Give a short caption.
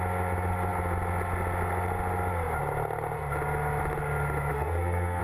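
Motorcycle engine running at road speed.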